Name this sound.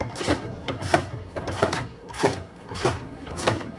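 ratchet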